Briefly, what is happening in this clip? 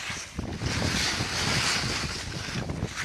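Wind buffeting the microphone of a camera carried by a downhill skier, with skis hissing and scraping over packed, cut-up snow in repeated surges.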